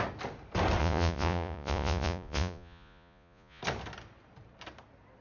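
A door handle jerked and rattled over and over, a quick run of sharp clattering strokes that stops after about three seconds. About a second later comes a single sharp knock.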